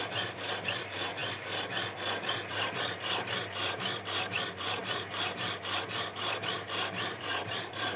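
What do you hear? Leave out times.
Power hacksaw blade cutting through a hard tempered 3/8-inch steel bolt, in a steady, even rhythm of rasping strokes. The machine's belt-driven electric motor hums low underneath.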